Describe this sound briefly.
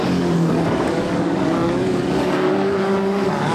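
Engines of vintage speedway midgets and sprint cars lapping a dirt track, their pitch rising and falling as they run.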